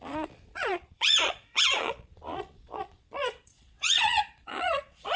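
Week-old English Springer Spaniel puppy crying: a quick series of about a dozen short, high-pitched squealing whines, roughly two a second, each rising and then falling in pitch.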